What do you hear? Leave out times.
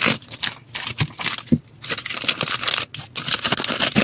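Thin clear plastic packaging bags crinkling and rustling in irregular bursts as small items are handled and slipped into them.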